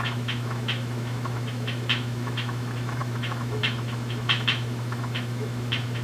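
Steady low electrical hum from a lit light fixture, with irregular small clicks and ticks over it, a few each second, some louder than others.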